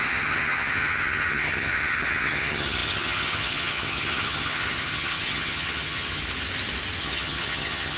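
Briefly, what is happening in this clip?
Several battery-powered TrackMaster toy trains running on plastic track, a steady whirring hiss of their small motors and gearboxes with wheels rattling over the track joints.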